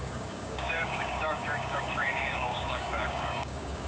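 Steady low drone of the engines of a paddlewheel tour boat passing close by. From about a second in until near the end, a thin voice comes over a loudspeaker.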